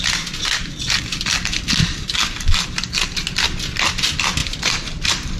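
Pepper grinder being twisted over fish, a steady run of short crunching strokes about two and a half a second, with a single low thump about two and a half seconds in.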